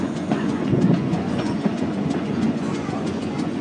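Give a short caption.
Rail vehicle running on track: a steady rumble with many small clicks and ticks throughout.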